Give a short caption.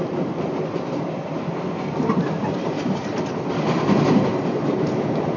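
Inside an R62A subway car running along elevated track: the steady rumble of the car with wheels clacking over rail joints.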